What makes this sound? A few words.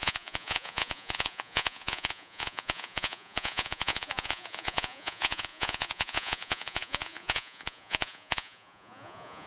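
fountain firework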